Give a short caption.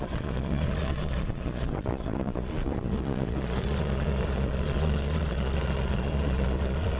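Class 37 diesel locomotive's English Electric V12 engine running under power as it hauls a train through, steady and loud.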